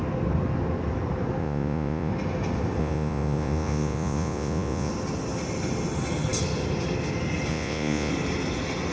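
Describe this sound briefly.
CFL double-deck push-pull train hauled by an electric locomotive rolling steadily past over points.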